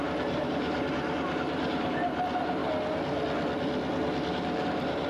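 EMD GP-9 diesel locomotive's 16-cylinder two-stroke 567 engine running steadily, heard from the cab while the train rolls along the track.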